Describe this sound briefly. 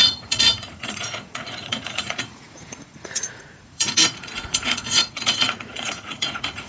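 Tension rods on a Sonor Signature snare drum being turned to tighten a new batter head, clicking rapidly like a ratchet as they pass the snap-lock fittings.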